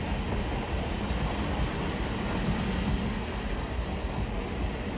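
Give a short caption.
A train rolling along the track.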